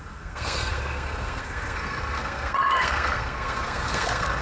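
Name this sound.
backpack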